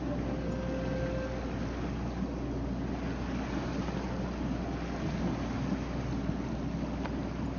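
Steady drone of a sailing yacht's engine under way, with the rush of water along the hull and wind noise.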